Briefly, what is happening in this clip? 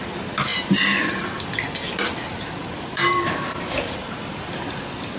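Spoons clinking and scraping against soup bowls as two people eat: a scatter of light clinks.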